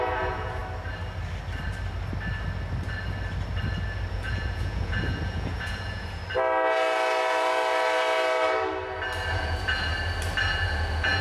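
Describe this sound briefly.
Air horn of an EMD SD40-3 diesel locomotive, leading an SD40-2 running light, sounding long, long, short, long: the grade-crossing signal. The diesel engines rumble underneath.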